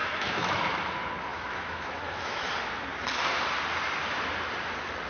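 Ice hockey play on the rink: skate blades scraping and carving on the ice, with a few sharp clacks of sticks and puck.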